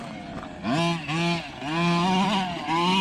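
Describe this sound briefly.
Two-stroke petrol engine of a 1/5-scale Losi MTXL radio-controlled monster truck, revving up and down over and over as it is driven hard across rough dirt.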